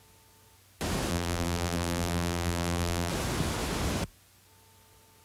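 Dolby test-film noise signal for the center channel, alternating quiet and loud. A low hiss switches abruptly to loud noise under a second in, holds for about three seconds, then drops back to the quiet hiss. A faint steady tone sits under the quiet phases. The loud phase is the level meant to read 85 dBC on a sound level meter, and the quiet one the just-audible level, for setting a cinema's fader.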